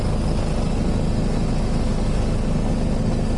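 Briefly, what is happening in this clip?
Helicopter engine and rotor running steadily, a constant low drone heard from aboard the aircraft.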